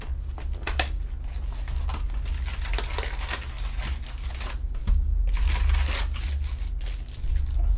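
Trading-card packs in foil wrappers crinkling and clicking against each other as they are handled and laid out in piles from an open hobby box. A steady low hum runs underneath.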